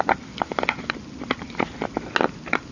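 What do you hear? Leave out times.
Plastic sunscreen bottle and its snap cap handled close to the microphone: a run of irregular sharp clicks and taps as the cap is worked open and closed.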